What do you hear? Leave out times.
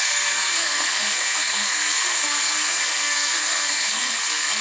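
HobbyCNC router's spindle running at 18,000 rpm with a 20-degree V-bit milling wood: a steady, loud high-pitched whine over the hiss of cutting.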